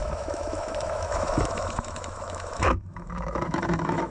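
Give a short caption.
Underwater sound picked up by a diver's camera on a night spearfishing dive: a steady rush of water with a low rumble and scattered clicks.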